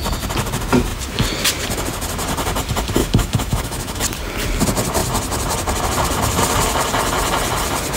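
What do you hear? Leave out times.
Prismacolor coloured pencil scratching lightly over Canson Mi-Teintes paper in small, steady shading strokes.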